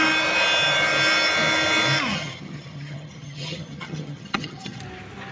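Makita DTM52 cordless oscillating multi-tool running at speed setting 6, a steady high whine, then switched off about two seconds in, its pitch falling as it winds down. A single knock comes near the end.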